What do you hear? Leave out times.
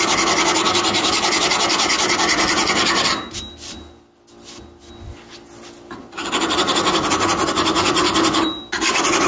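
A hand file rasping across the edge bevel of a steel round-knife blade.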